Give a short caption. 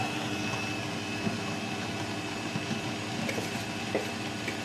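Electric stand mixer running steadily as it kneads soft poğaça dough, its motor hum carrying a high steady whine, with a few light clicks.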